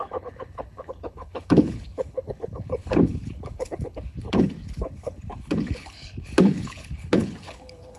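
Chickens clucking in their run: a steady string of short clucks with several louder calls about every second.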